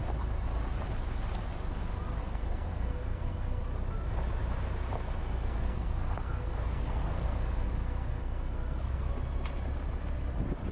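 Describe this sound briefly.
A loud, steady low rumble with a few faint short chirps over it.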